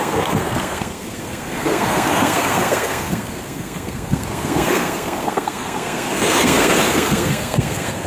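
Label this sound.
ocean waves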